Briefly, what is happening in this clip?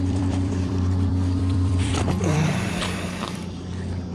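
Small boat's motor humming steadily.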